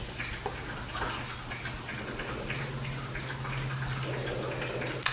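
Puppies lapping water from their bowl, heard as faint, rapid ticking laps over a low steady hum.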